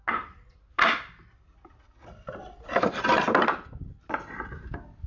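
Wooden boards and offcuts knocking together as they are handled on a pile of scrap wood. Two sharp knocks come first, then a longer clatter and scrape of wood on wood about halfway through, then a few lighter knocks.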